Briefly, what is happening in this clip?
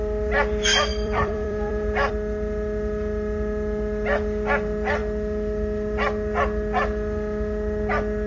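A small dog barking in short, repeated yaps, over the steady hum of the ferry's engines running during docking.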